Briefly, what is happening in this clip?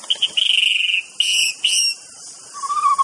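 White-rumped shama singing: about eight short phrases of varied whistles and quick sliding notes, separated by brief pauses, over a steady high hiss.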